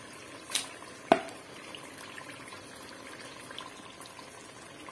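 Two sharp taps of a metal spoon, about half a second apart, the second one ringing briefly, over a faint bubbling of broth simmering in a kazan.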